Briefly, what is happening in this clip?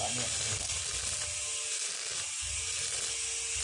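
Stick (shielded metal arc) welding: the electrode's arc crackles and sizzles steadily as a bead is laid on a square steel tube door frame.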